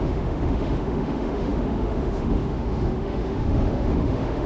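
Steady wind noise buffeting the microphone on an open ship's deck: a low, rumbling rush with no distinct events.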